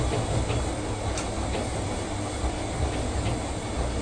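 Bosch front-loading washing machine drum turning a foamy load before the spin, the tub bouncing on its suspension with a low, pulsing rumble and scattered light knocks, one sharper click about one and a half seconds in. The bouncing happens whenever it goes to spin after the wash, and the owner fears it will wreck the suspension.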